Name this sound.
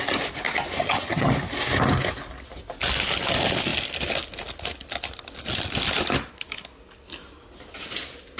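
plastic packaging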